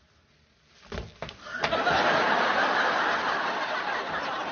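A few short thumps about a second in, then a sitcom studio audience laughing, rising quickly and holding loud to the end.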